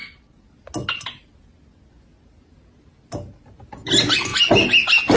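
A drinking glass clattering and rattling against a wooden tabletop as a cockatiel pushes it over: a short clatter about a second in, then a longer, loud one from about four seconds in.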